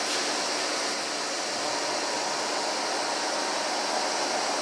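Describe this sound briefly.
Hurco BMC 30 HT/M vertical machining centre powered up: a steady hum and whir with a few held tones.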